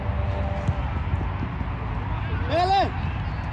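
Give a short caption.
Players' shouts and calls across a soccer pitch, scattered and unclear, over a steady low rumble, with a few sharp thuds of the ball being kicked.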